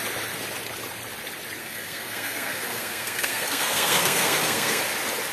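Small sea waves washing against a rocky shore, swelling louder as a wave comes in about four seconds in.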